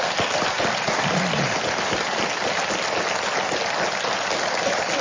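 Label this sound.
audience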